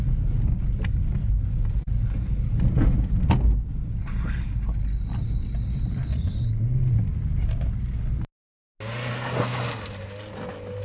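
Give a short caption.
Volkswagen Polo driving over a rutted, puddled dirt track, heard from inside the cabin: a loud low engine-and-tyre rumble with scattered knocks from the bumps.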